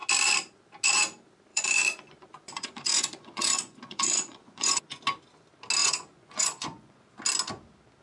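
Hand ratchet wrench clicking in short bursts as the bolts of a brake dust shield are run in. The bursts come roughly every half second to second and stop near the end.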